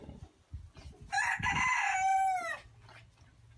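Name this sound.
rooster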